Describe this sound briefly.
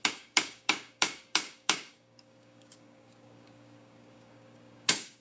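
Ball-peen hammer striking a brass hinge on the steel anvil of a bench vise.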